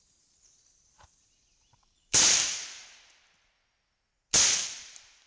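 Two shots from a suppressed .308 rifle, about two seconds apart, each a sharp report followed by an echo that dies away over about a second. A few faint clicks come before the first shot.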